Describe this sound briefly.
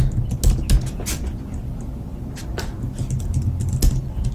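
Typing on a computer keyboard.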